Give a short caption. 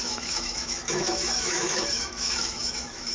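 Wire whisk stirring thickening flour gravy in a stainless steel pan, its metal tines scraping and clicking against the pan in irregular strokes.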